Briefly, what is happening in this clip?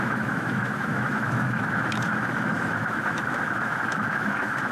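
Steady heavy rain falling, an even hiss with scattered sharp ticks of individual drops.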